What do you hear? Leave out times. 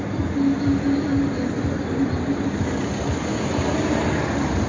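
Steady low noise of a passing vehicle, with a humming tone that comes and goes.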